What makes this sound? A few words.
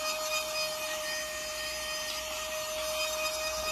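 vacuum cleaner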